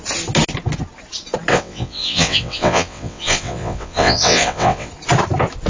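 Quick-release bar clamps being loosened and taken off a glued wooden panel and set down on the workbench: a quiet series of light clicks, knocks and clatters of the clamps' jaws and bars. A few brief high chirps come about two seconds in and again midway.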